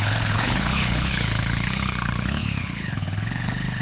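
Motorcycle engine running hard under load as it climbs a steep dirt trail, growing fainter as the bike pulls away uphill.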